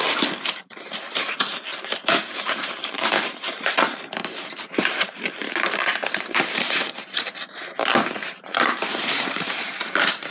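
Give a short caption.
Thin printed card packaging being torn open by hand in a series of short, sharp rips, with rustling as the card is handled.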